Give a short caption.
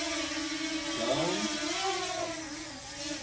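DJI Mini 2 quadcopter's propellers whining in hover, the pitch wavering as the motors keep adjusting.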